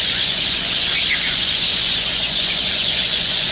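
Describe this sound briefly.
Morning chorus of many birds chirping continuously in trees.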